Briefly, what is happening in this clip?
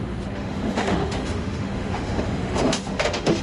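Hidromek HMK220 excavator's diesel engine running steadily while its VTN CI200 hydraulic scrap shear cuts scrap steel, with repeated sharp metallic snaps and clanks.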